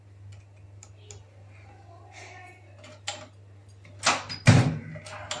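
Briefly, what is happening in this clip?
Knocks and clicks of kitchen handling as a glass bowl covered with a plate is put into a microwave oven.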